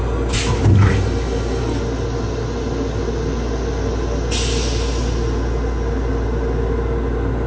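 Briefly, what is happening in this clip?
Metro-North M7 railcar toilet flushing.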